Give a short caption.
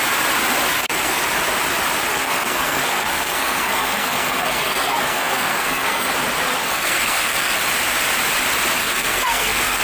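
Small waterfalls splashing over mossy rock ledges into shallow pools.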